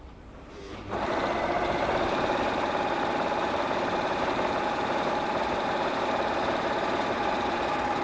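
Janome four-thread overlocker (serger) stitching through fabric at steady full speed. It starts up about half a second in, runs evenly for about eight seconds and stops shortly before the end.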